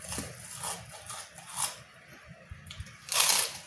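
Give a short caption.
A man biting into and chewing white kerupuk crackers (puffed tapioca crackers) with his mouth close to the microphone.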